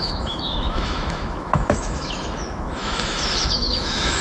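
Small birds chirping and twittering faintly over a steady outdoor background hiss, with two sharp clicks close together about one and a half seconds in.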